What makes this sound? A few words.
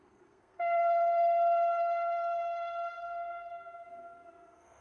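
train horn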